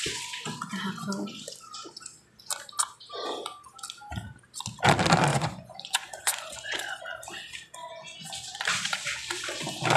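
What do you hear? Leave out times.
Two-week-old pug puppy suckling milk from a feeding syringe: irregular wet smacking and slurping.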